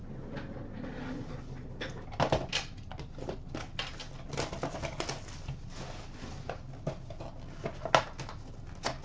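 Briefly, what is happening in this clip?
A cardboard box of hockey cards being opened and its packs and cards handled: irregular clicks, taps and rustles.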